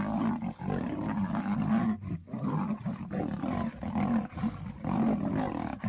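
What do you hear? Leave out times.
Lion and tiger roaring and snarling without a break as they fight. The sound starts and stops abruptly.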